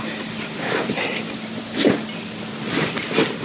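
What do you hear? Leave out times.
A dog nosing and pushing bedding over a buried bone: soft rustling of sheets and duvet with a few short sharp sounds from the dog.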